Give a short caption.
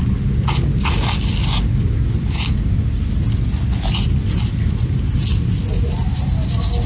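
Roborovski dwarf hamsters in crinkly paper and wood-shaving bedding, making scattered small crunches and rustles at an uneven pace, over a low steady hum.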